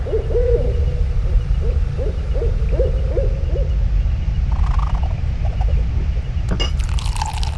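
An owl hoots in a series of about eight short hoots over a steady low rumble of night ambience. Near the end there is a sharp click, then liquor pours from a bottle into a glass.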